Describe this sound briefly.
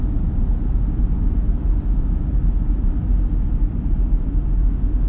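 Steady engine and road rumble inside the cabin of a 2010 Chevrolet Captiva 2.0 VCDi diesel driving at road speed.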